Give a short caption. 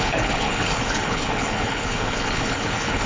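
Tap water running and splashing into a plastic water-filter pitcher.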